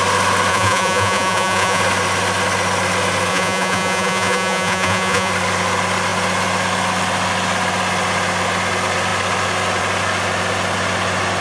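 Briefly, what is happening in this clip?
Tractor's diesel engine running at a steady speed, a constant low drone that holds without revving up or down.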